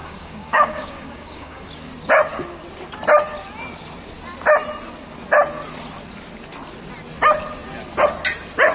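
A dog barking repeatedly: about ten short barks at uneven intervals, roughly one a second, with a quick cluster of three near the end.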